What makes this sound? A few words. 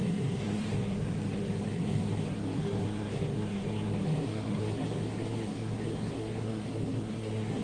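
snowcat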